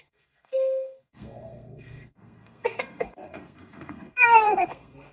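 A baby's voice in quick short snatches: a brief cry, short laughs, then a loud squeal falling in pitch and a long coo that rises and falls near the end.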